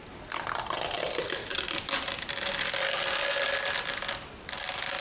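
Protective plastic film being peeled off a surface in a long crackling pull, starting about half a second in, with a faint squeal partway through and a brief break near the end before a second pull.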